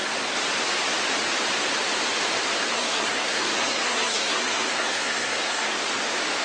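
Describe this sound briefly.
Waterfall.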